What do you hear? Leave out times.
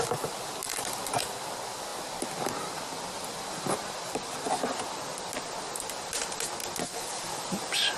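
Honey bees buzzing steadily around an opened hive, with a scatter of loud, sharp clicks or knocks.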